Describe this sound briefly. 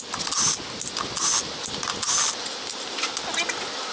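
A cordless drill-driver gives short whirs as it backs out the clutch pressure-plate bolts on a 2007 Honda CRF450R, with light metallic clicking and clinking of bolts and clutch parts.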